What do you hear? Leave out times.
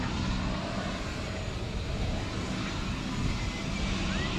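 Steady engine hum with a rushing noise on an airfield apron.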